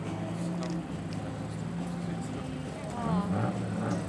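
Drag-race cars idling at the start line: a steady, low engine tone. A voice comes in about three seconds in.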